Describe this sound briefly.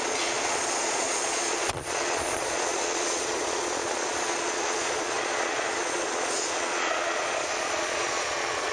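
R68 subway train pulling into the station and braking to a stop: a loud rumble of steel wheels on rail, with a whine that falls in pitch as it slows.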